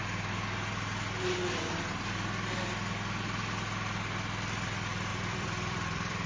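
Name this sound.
ride-on mower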